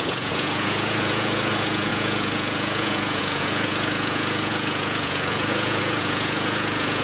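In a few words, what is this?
lawnmower engine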